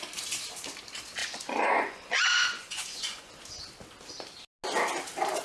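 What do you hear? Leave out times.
Several puppies play-fighting, giving short, high-pitched barks and yips at irregular intervals throughout.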